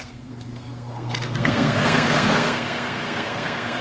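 Air-blower lottery ball machine switched on: a click, then its motor hum and air rush build over about two seconds and settle into a steady whoosh.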